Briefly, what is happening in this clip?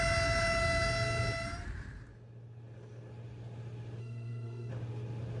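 Diesel locomotive running at speed, heard from its front end.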